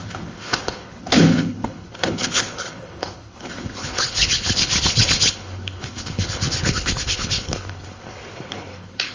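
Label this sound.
knuckle cracking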